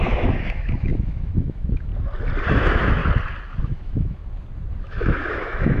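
Wind buffeting the microphone in a low, gusty rumble, with three swells of rushing hiss about three seconds apart.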